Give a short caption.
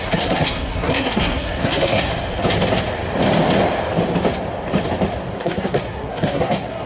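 Train rolling along the track: a steady rumble with a regular clickety-clack of the wheels passing over rail joints.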